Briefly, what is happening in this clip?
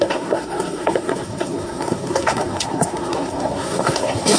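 Small scattered clicks and scratches of a tiny puppy's paws and claws scrabbling on a wooden floor and over a big dog, over a steady low hum.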